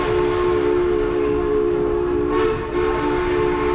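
Narrow-gauge steam locomotive's chime whistle sounding one long, steady blast, a chord of several notes held throughout, over the low rumble of the train.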